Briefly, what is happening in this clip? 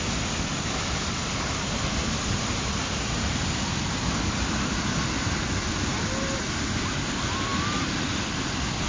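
Dam release water gushing down a concrete discharge channel, a loud, steady rush of churning white water.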